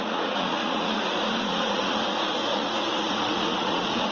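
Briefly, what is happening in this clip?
Pulling tractor's engine running flat out as it drags the weight-transfer sled down the dirt track, loud and steady.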